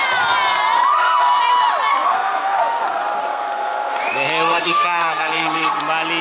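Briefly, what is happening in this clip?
Volleyball rally in a large indoor hall: ball hits and court knocks under players' and spectators' shouts and calls.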